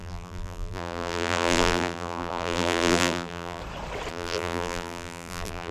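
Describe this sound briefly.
Shallow creek water sloshing around legs as someone wades through it, in a few swishing surges.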